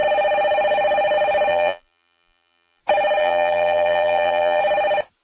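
Desk telephone ringing twice, each ring an even two-tone trill about two seconds long, with a pause of about a second between them.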